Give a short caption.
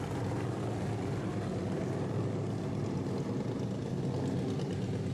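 Several racing riding-lawn-mower engines running together, a dense steady engine drone whose pitch rises and falls as they rev up and back off.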